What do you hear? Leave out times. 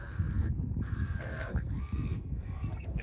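Mute swan cygnets dabbling for seeds in shallow water.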